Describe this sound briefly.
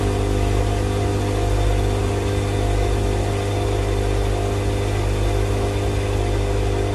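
Bosch Classixx 6 front-loading washing machine on an intermediate spin: the drum turning at a steady speed, with a constant motor hum and a faint high whine.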